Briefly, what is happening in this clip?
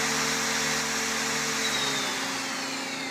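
Mazak Quick Turn 20 CNC lathe spindle running at speed with a steady machine whine.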